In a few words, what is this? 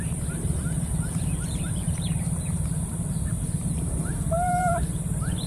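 monkey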